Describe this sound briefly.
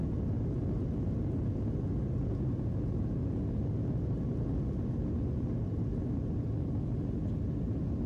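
Steady noise inside the cabin of a Boeing 737-700 airliner: its jet engines and the airflow make an even low rumble with a faint steady whine above it.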